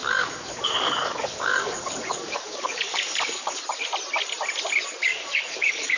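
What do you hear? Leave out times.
Small birds chirping over a thin, steady high whine.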